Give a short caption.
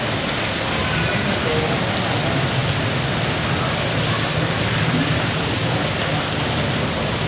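Heavy rain pouring steadily onto a flooded concrete yard, a constant even hiss of falling water.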